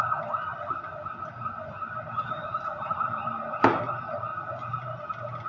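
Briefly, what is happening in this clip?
A siren wailing in slow rises and falls.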